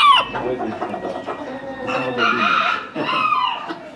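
Bantam roosters crowing. A loud crow ends with a falling tail just after the start, then fainter crows from other birds follow about two to three and a half seconds in.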